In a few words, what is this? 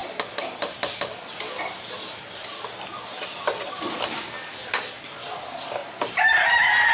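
rooster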